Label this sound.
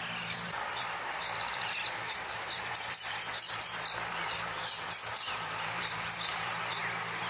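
birds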